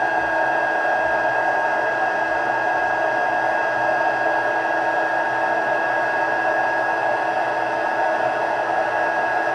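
Handheld embossing heat tool running steadily, blowing hot air with a thin steady whine over the rush of its fan, melting embossing powder on a stamped card.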